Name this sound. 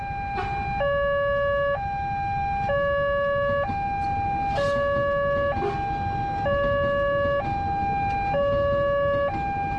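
crossing alarm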